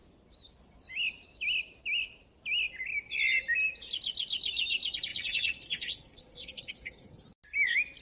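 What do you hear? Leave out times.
Birds chirping: many short, high calls in quick runs and trills.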